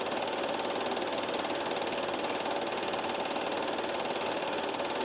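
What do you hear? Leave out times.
A machine running steadily, with a constant hum and a fast, even mechanical clatter that does not change.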